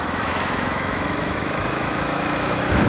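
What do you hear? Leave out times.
Motorcycle engine pulling away and accelerating, its note climbing.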